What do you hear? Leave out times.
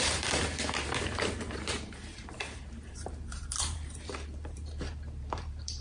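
A person chewing crunchy popcorn with the mouth closed: soft irregular crunches.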